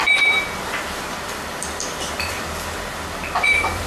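A Go game clock being pressed twice, each press a sharp click followed by a short high beep, about a third of a second in and again near the end. Fainter clicks of stones come in between.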